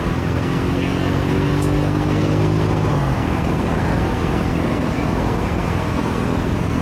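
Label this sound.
engine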